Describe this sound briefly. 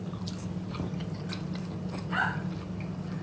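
Eating sounds: chewing and lip smacking, with a few sharp clicks of forks on plates, over a steady low hum.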